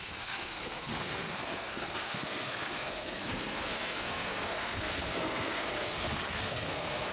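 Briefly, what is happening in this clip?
Wind rushing over the microphone and the hiss and scrape of edges sliding over packed snow during a downhill run.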